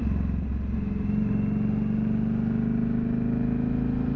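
Indian Scout Bobber's V-twin engine running at road speed, its pitch climbing slowly from about a second in, with low wind rumble on the microphone.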